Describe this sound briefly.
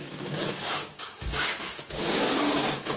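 Carpet being handled and dragged over foam underlay: irregular rubs, scrapes and light knocks.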